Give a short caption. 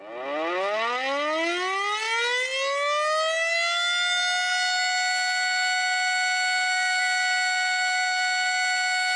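Civil defense siren sounding one loud wail.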